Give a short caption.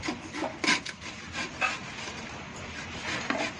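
Cauliflower florets being rubbed by hand across a flat hand grater.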